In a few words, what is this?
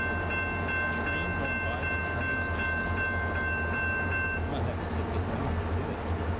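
crossing bell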